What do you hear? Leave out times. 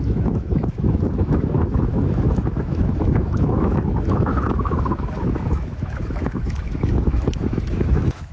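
Wind buffeting the microphone.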